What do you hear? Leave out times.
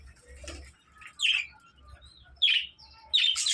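Several budgerigars chirping: quick runs of short, high calls with brief pauses between the runs.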